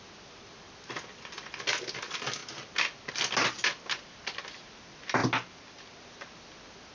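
Back cover of a Lenovo S660 smartphone being pried off by hand: a run of sharp clicks and snaps for a few seconds, the loudest about three and five seconds in.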